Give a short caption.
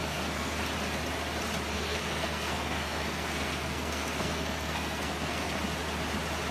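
HDPE pipe shredding and crushing line running: a loud, steady machine noise with a constant low hum underneath.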